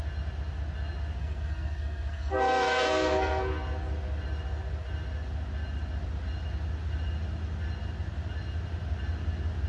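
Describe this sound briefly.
Approaching freight train.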